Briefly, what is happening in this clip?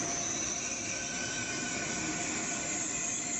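ICE high-speed electric train moving slowly along the platform.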